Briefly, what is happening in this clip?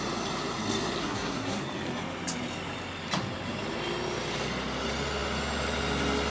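Heavy diesel engine of a Komatsu WA320 wheel loader running, its engine note rising and falling as it works.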